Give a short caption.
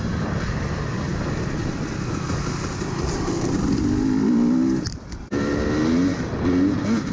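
Single-cylinder four-stroke dirt bike engine, a new 2021 Husqvarna FX350 on its break-in ride, revving up and down as it is ridden, with the engine note rising and falling all the way through.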